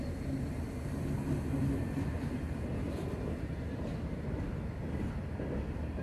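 Freight train passing close by: a diesel locomotive's engine rumbles as it goes past, then the freight cars roll by with steady wheel-and-rail noise.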